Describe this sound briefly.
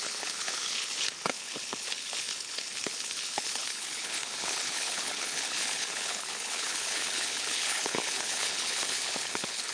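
Chicken frying in a pan on a camp stove: a steady sizzle with frequent sharp pops and crackles of spitting fat.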